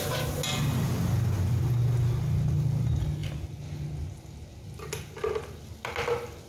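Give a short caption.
Margarine melting and sizzling in an aluminium wok while a metal spatula stirs and scrapes the pan.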